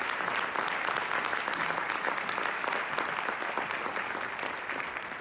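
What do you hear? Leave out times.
Audience applauding.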